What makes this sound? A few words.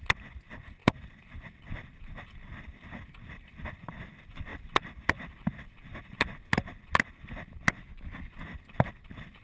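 footsteps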